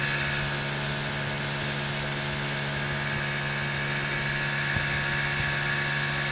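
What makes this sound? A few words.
outboard motor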